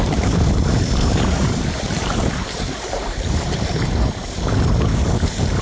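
Seaside ambience: wind gusting and buffeting the microphone over the wash of the sea.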